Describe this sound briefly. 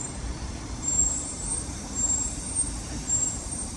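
Steady low rumble of road traffic.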